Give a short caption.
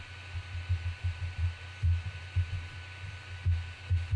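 A paintbrush dabbed repeatedly onto a craft surface, stippling paint onto paper leaf shapes: dull, irregular low taps in quick runs with short pauses.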